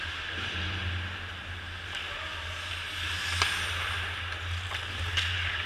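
Ice hockey rink during play, heard close up: a steady low hum and a hiss of skates on ice, with a few sharp knocks, the clearest about three and five seconds in.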